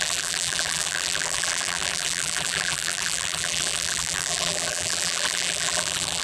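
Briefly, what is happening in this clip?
Metal spatula stirring and scraping sweet rice around a wok, with frequent scrapes and knocks against the pan over a steady sizzle of the rice frying.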